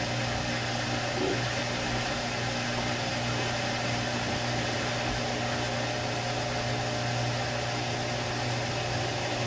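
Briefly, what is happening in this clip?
Samsung Squall Jr. WD136 front-loading washer-dryer filling for its first rinse: water runs steadily into the drum over a constant low machine hum.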